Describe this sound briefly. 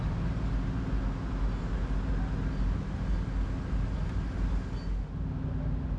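An engine running steadily, a low hum under a broad hiss.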